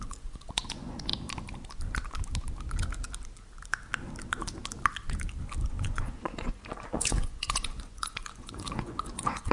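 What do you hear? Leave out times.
Close-up tongue and mouth sounds made right against a foam-covered handheld recorder's microphone: a dense, continuous run of rapid wet clicks.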